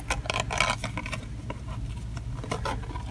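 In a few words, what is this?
cardstock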